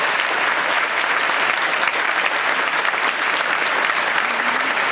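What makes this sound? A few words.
audience applause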